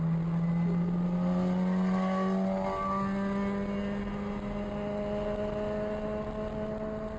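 Vehicle engines on the road. A steady low engine drone climbs slowly in pitch and breaks briefly about two and a half seconds in, like a gear change. A higher engine note climbs as a motorcycle overtakes, then holds steady as it pulls ahead.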